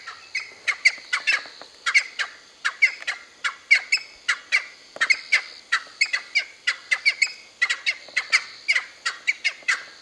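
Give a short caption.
Cheer pheasants calling.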